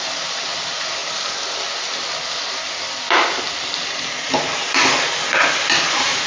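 Rice, onion and tomato frying in a pressure cooker with a steady sizzle. From about two and a half seconds in, a steel spatula stirs the mix, scraping and knocking against the pan several times.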